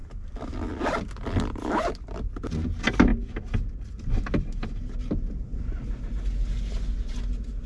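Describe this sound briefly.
Cloth bags and packed items being handled and folded.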